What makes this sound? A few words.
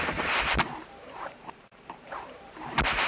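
cracks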